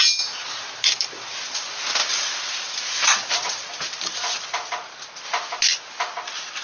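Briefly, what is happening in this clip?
Scattered sharp taps, clicks and light clinks of hand-work at a wooden bookbinding sewing frame.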